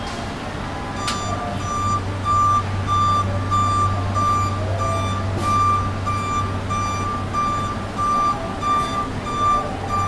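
Combilift CW walkie stacker's travel warning alarm beeping steadily, about two high beeps a second, as the truck moves with its load raised; it starts about a second in. A steady low hum lies underneath.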